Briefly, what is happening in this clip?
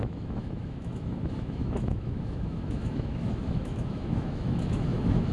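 Diesel-hauled heritage passenger train running along the line, heard from an open carriage window: a steady low rumble of the train with wind buffeting the microphone and scattered light clicks from the wheels.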